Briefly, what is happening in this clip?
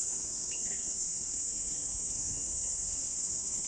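Insects in the park vegetation chirring in a steady, high-pitched drone.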